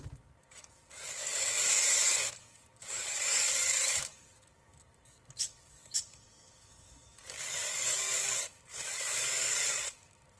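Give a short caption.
RC crawler's brushed 540 motor driving the two-speed transmission and axles in short throttle bursts, wheels spinning free, giving a loud whirring gear whine. It comes in four pairs of bursts, with a few short clicks between them. The owner thinks the gears sound too loud and not right, though the gear mesh looks good.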